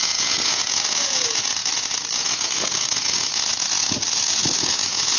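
Ground fountain firework spraying sparks: a steady hiss with fine crackle and a few low pops about four seconds in.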